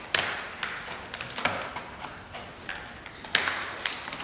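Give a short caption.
Stiff fabric covering of an ultralight's tail surface rustling as it is handled and pulled along its edge, with a few sharp clicks and taps spread through it.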